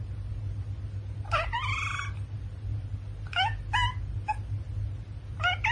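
British shorthair cat meowing: one longer meow about one and a half seconds in, then five short meows, mostly in quick pairs.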